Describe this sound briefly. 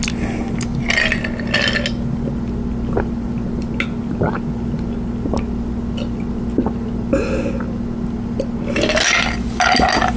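Close-miked drinking from a small glass: sips and swallows with light clicks of the glass, scattered through a quiet stretch.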